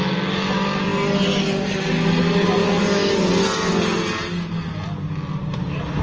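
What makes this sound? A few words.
race car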